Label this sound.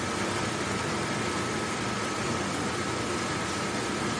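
dishwashing machine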